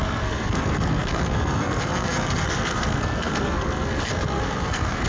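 Riding noise of a KhVZ Start Shosse road bicycle on asphalt: steady rumble of wind on the microphone and tyre noise, with scattered light clicks.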